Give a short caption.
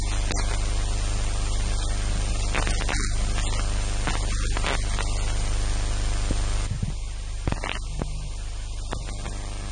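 A steady low electrical-type hum with evenly spaced overtones.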